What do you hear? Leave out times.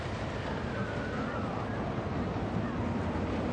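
Texas Cyclone wooden roller coaster train running along its track: a loud, steady rumbling roar with faint wavering high tones over it.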